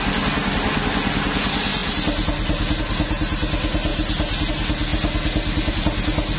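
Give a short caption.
Homemade portable circular sawmill running steadily, its large blade driven by an engine. A log is fed through it in repeated passes.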